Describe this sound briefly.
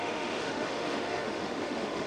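Multi-note air horn of a CN freight train's lead GE ES44DC locomotive sounding the grade-crossing signal: long, long, short, long. Under and after it, the steady rumble and clickety-clack of empty covered hopper cars rolling past.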